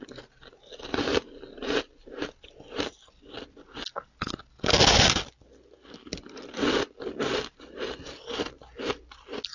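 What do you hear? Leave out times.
Close-miked crunching and chewing of soft shaved ice: dense crisp crackling as the frozen slab is bitten and chewed, with a few louder bites breaking off chunks.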